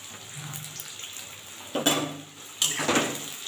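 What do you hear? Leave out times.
Sliced onions dropped into hot oil in a steel kadai.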